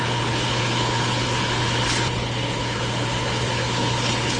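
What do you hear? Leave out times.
A steady hum with a thin whine.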